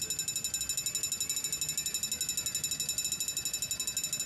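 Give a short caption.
Level-crossing warning bell ringing rapidly and steadily, its fast strikes repeating without a break while the crossing is activated for an approaching train.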